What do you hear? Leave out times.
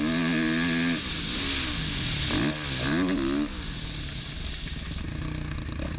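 Kawasaki KX450F motocross bike's single-cylinder four-stroke engine, heard from the rider's helmet, revving up and dropping back again and again as the rider opens and closes the throttle and shifts gears on a dirt track.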